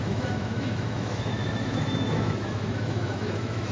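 Steady hum of a supermarket's refrigerated freezer cases and store ventilation, with faint voices of other shoppers in the background.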